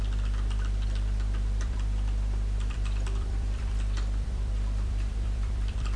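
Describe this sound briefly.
Steady low electrical hum, with many faint, scattered light clicks and scratches over it.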